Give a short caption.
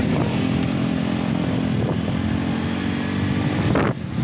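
Motorcycle engine running steadily while riding along a street.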